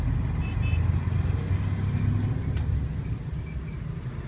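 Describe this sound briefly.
Steady street noise.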